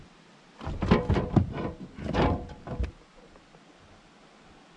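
Clattering knocks and rattles of a fish and gear being handled against a plastic fishing kayak, a cluster of sharp strikes lasting about two seconds starting about a second in.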